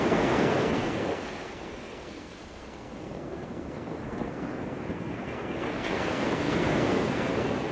Alghero Sassari, Italy - A Walk Along a Stormy Beach
I recorded this while walking in the water on a beach in Alghero. As you can hear in the first part of the recording, the water was a little cold
May 2005